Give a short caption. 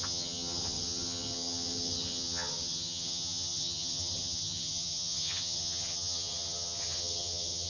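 Steady chorus of crickets and other night insects, a dense high-pitched trilling that pulses slightly, over a low steady hum.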